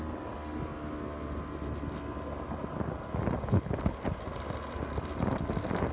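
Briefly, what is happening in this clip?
Motorcycle engine pulling away.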